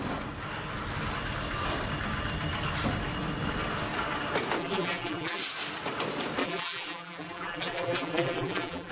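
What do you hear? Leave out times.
Sheet-metal workshop noise: thin metal sheets rattling and clattering as they are handled and cut, with many sharp knocks and a machine running.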